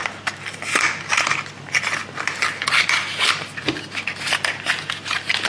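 Plastic blister pack and cardboard backing of a cream eyeshadow being pulled apart by hand, giving a run of irregular crinkles, clicks and snaps.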